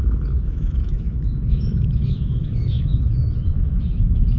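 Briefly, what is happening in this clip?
Ginger cat purring steadily as it is stroked, a low rumble, with small birds chirping briefly and repeatedly in the background.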